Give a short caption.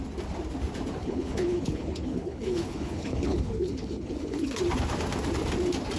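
A loft full of racing pigeons cooing, many low coos overlapping in a continuous chorus.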